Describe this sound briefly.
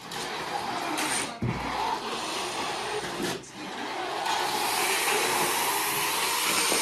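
FRC competition robot's electric drive motors and gearboxes whirring as it drives and turns across the carpet.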